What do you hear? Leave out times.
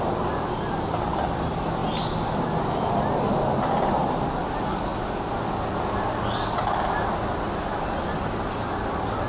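Insects chirping in a steady pulsing rhythm.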